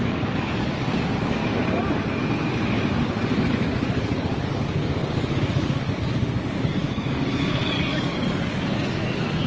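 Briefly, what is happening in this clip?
Street ambience: steady road traffic of motorcycles, cars and buses, with people's voices in the background.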